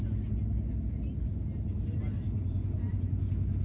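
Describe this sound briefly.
Express passenger train running at speed, heard from inside the coach: a steady low rumble of wheels and running gear on the track that holds even throughout.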